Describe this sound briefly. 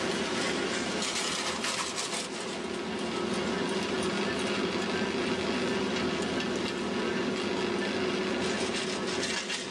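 Two-seat chairlift running: a steady mechanical hum and rumble from the lift's drive and moving haul rope.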